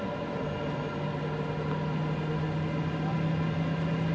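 Boeing 737-800's CFM56 jet engines idling, heard inside the passenger cabin as a steady hum with several steady tones; a lower steady tone comes in about half a second in and holds.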